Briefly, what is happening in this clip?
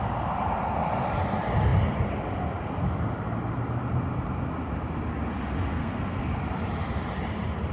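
Road traffic passing on a wide multi-lane street.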